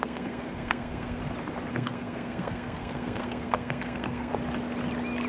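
Small waves lapping against moored motorboats, with many irregular light clicks and knocks from the hulls and fittings, over a steady low hum.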